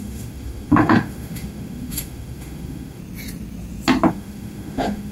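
Scissors snipping yarn: two short double-click cuts, about half a second in and again about three and a half seconds in, with a few faint ticks between.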